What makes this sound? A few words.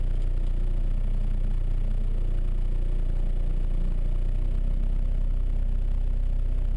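car engine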